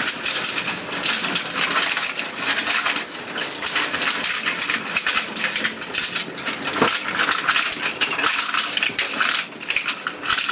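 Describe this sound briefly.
Twin-shaft shredder's steel cutter discs chewing up a 1:18 scale model Porsche Cayenne: a loud, continuous crunching and cracking of plastic and metal, thick with sharp snaps and clinks of breaking pieces, with a few brief lulls.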